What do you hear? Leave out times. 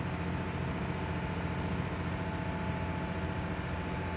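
Small boat's engine running steadily under way, a heavy low drone with steady humming tones above it, heard from inside the wheelhouse.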